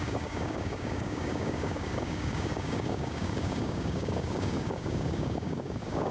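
Wind buffeting the microphone of a camera on a moving vehicle, over a steady rumble of engine and tyre noise on the road.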